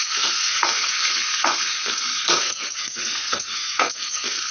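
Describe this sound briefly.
Chicken and freshly added chopped tomatoes sizzling in a pan as a spatula stirs them.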